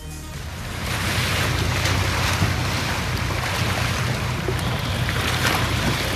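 Wind buffeting the microphone over water rushing and splashing past the hull of a catamaran under way in a choppy sea, growing louder about half a second in.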